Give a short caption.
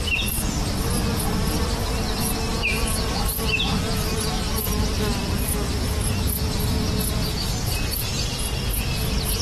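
Bees buzzing, a faint hum that swells and fades as they fly past.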